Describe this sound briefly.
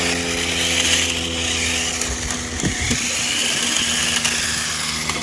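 Electric drive motors of a toy RC stunt car whining as it drives across concrete, the pitch stepping to a new level a couple of times.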